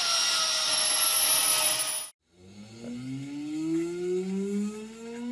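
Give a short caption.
Small bladeless Tesla (boundary-layer) turbine spinning at high speed. First there is a loud rushing hiss of the driving flow with a whine.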